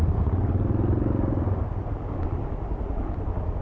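Motorcycle engine running, a steady low rumble.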